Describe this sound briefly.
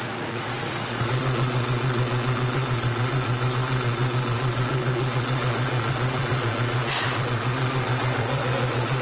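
35mm carbon-arc film projector running: a steady low hum with a fast, even flutter from the mechanism.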